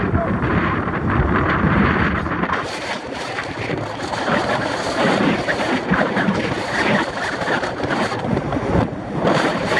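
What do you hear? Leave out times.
Wind buffeting the microphone and road noise from a moving vehicle, as a steady rushing noise, with faint indistinct voices under it.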